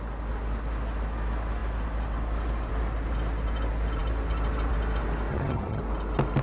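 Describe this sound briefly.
Steady road and engine noise heard inside the cab of a slowly moving vehicle.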